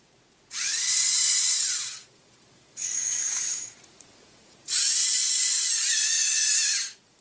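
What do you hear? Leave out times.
Small electric servo motors of a LEGO Mindstorms EV3 GRIPP3R robot whirring in about seven separate bursts as it is driven by infrared remote. Each burst rises in pitch as the motor spins up and falls as it stops.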